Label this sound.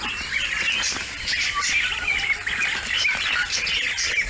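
duckling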